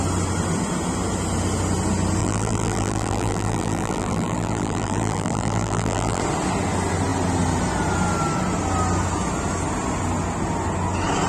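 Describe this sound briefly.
Caterpillar 777D mining haul truck's big diesel engine running with a deep, steady drone as the truck manoeuvres.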